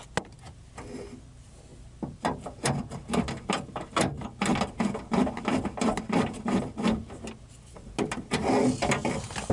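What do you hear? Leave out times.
Hand work on an air handler's sheet-metal service door as its two retaining screws are taken out: irregular clicks, taps and knocks of tool and metal, with stretches of scraping.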